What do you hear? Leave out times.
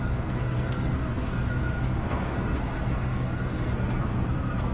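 Keihan 8000 series electric train running steadily along the line.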